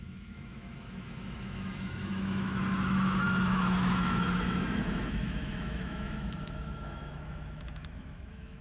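A road vehicle passing close by, heard from inside a car: a low rumble and rushing noise that swells to its loudest about three to four seconds in, then fades away.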